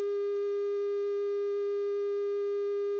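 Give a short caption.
Videotape line-up test tone that goes with colour bars.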